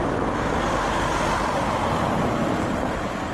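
Steady road traffic noise as cars drive past close by on a town street, with tyres and engines making an even wash of sound.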